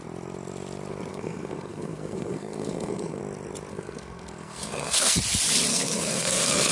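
Virginia opossum growling low and steadily at close range, a sign it is agitated and on the defensive. About four and a half seconds in comes a sudden loud burst of noise that runs on to the end.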